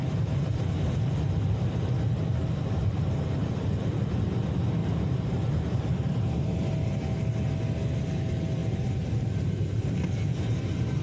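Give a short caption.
Airliner cabin noise in flight: the steady, deep rumble of jet engines and rushing air heard from a window seat over the wing.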